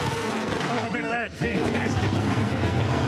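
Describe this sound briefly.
Mercedes E63 AMG V8 Supercar's flat-plane-crank V8 being revved, its pitch sweeping up and down in several blips.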